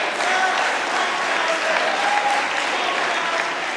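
Congregation applauding steadily in a church sanctuary, with a few voices calling out over the clapping.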